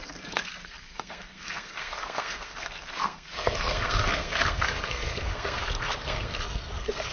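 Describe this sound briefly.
Spring water running from a pipe and splashing into a shallow pool, with hands rinsing cut potatoes in a plastic basket under the stream.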